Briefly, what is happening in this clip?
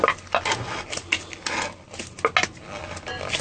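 Gloved hands handling a jar lid fitted with rubber hoses.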